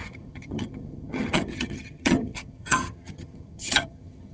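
Scattered clicks, taps and short scrapes of metal and plastic printer parts being handled and pushed into place on a printer chassis, the sharpest knock a little over two seconds in, over a steady low hum.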